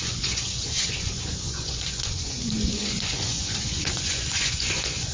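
Wood campfire burning in a fire pit: a steady hiss with several sharp crackling pops scattered through, the loudest about three and a half seconds in.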